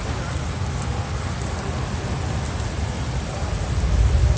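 Steady hiss of rain and flowing floodwater, with a few faint ticks, and wind rumbling on the phone's microphone that grows stronger near the end.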